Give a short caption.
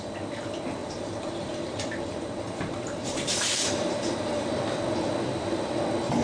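Stainless steel brewing pot and its parts being handled.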